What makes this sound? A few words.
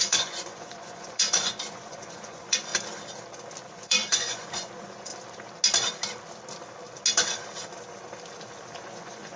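spoon on pot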